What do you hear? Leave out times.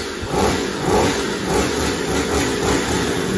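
Petrol strimmer's small two-stroke engine running and revved in several sharp blips.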